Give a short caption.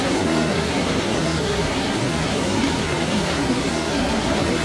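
Steady electrical hum of light rail trams standing at an underground platform, holding several even low tones.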